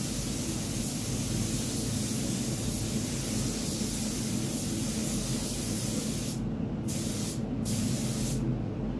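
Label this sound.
spray gun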